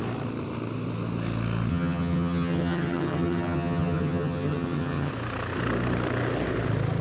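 Agusta A129 Mangusta attack helicopter flying past: a steady drone of rotor and twin turboshaft engines, growing a little louder about five and a half seconds in.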